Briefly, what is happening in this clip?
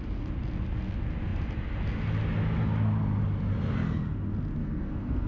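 Wind rushing over a handlebar-mounted action camera's microphone on a moving bicycle, a steady rumble.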